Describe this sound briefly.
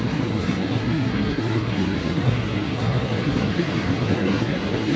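Freight cars of a BNSF manifest train rolling past close by: a steady heavy rumble of steel wheels on rail.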